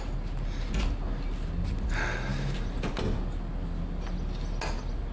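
A few faint, scattered clicks and light knocks of tableware in a quiet room, the plainest a little over two and a half seconds in.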